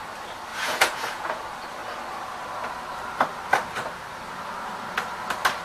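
A small blade cutting through the sealing stickers and tape on a cardboard box. A scraping rasp comes about a second in, followed by a few sharp clicks and taps on the cardboard.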